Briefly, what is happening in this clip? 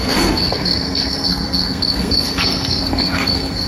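Crickets chirping: a faint, steady, evenly pulsed high chirp.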